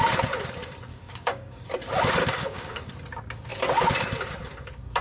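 Recoil starter rope pulled three times, each pull spinning a Honda small engine over for about a second with its spark plug out and a compression gauge in the plug hole, as part of a compression test. There is a sharp click after the first pull and another near the end.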